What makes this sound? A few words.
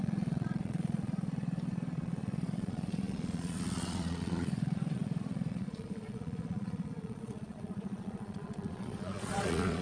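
vehicle engine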